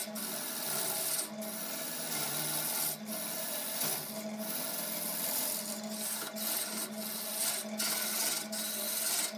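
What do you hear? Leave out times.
Wood lathe running while a hand-held turning tool cuts into the spinning wooden blank: a steady scraping hiss of the cut over the lathe's steady hum, broken by many brief gaps.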